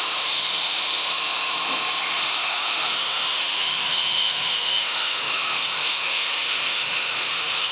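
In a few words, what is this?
angle grinder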